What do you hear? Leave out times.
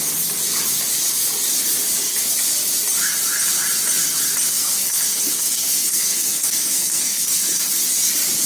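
Steady high-pitched hiss, with a few faint clicks and short runs of rapid ticking whir.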